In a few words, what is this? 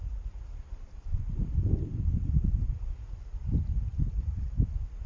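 wind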